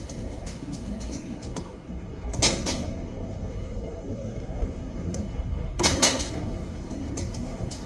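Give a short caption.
Belt conveyor running.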